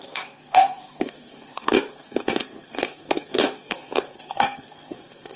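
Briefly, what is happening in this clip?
Close-up crunching and chewing of lumps of dry gray clay: sharp, brittle bites that come in clusters of several crunches, with quieter chewing in between.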